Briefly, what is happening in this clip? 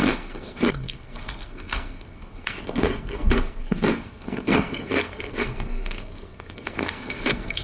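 Close-up crunching and chewing of a chocolate chip cookie: repeated bites and chews.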